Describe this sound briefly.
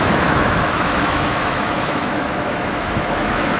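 Distant shipyard ambience: a steady mechanical drone with a faint hum in it.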